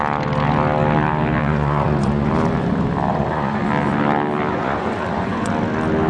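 Harvard trainers' Pratt & Whitney R-1340 Wasp radial engines and propellers droning overhead, a steady loud drone whose pitch drifts slowly as the aircraft move.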